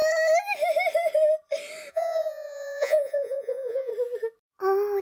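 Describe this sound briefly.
A girl's high voice acting out loud, exaggerated crying: two long, wavering wails.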